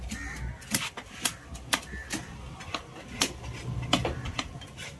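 Big fish knife chopping through tuna onto a wooden log chopping block: about ten sharp chops at an uneven pace, roughly two a second.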